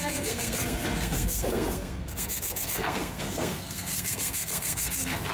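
Hand nail file scraping across long artificial nail extensions in quick back-and-forth strokes, several a second, with a brief pause or two as the file is repositioned, shaping the nail tips.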